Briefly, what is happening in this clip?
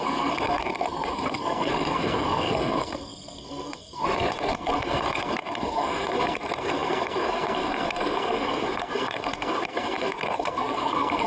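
Axial SCX10 Honcho 1/10-scale electric RC crawler driving over rocks and dirt, heard from a camera mounted on the truck: a steady whine of motor and gears with frequent clicks, knocks and rattles of the tyres and chassis on stones.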